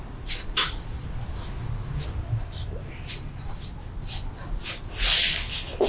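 Hands rubbing and sliding over skin and cloth during a massage, close to the microphone: a run of short, irregular swishes, with a longer rub about four and a half seconds in.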